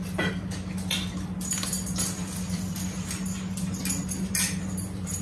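Eating at a table: scattered light clicks and taps of forks on plates, with chewing and mouth sounds, over a steady low hum.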